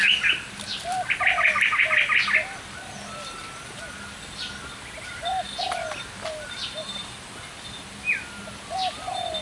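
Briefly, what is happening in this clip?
Wild birds calling.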